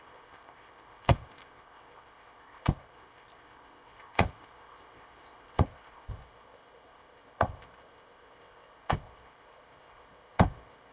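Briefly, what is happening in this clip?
Repeated heavy chopping blows, each a sharp strike with a dull thud.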